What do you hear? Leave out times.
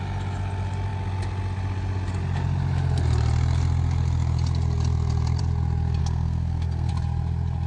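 Small diesel tractor engine running under load as it cuts furrows in a fast gear. The engine note dips and picks up again several times.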